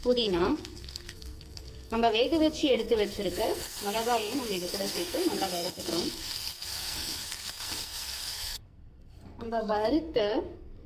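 Curry leaves and boiled red chillies sizzling in hot oil with whole spices in a kadai, stirred with a steel spoon. The sizzle grows stronger about three seconds in and cuts off suddenly about eight and a half seconds in.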